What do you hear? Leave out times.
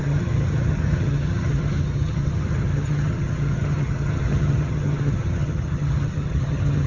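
Helicopters running on the ground and flying close by: steady engine and rotor noise with a fast regular beat of the blades and a high whine.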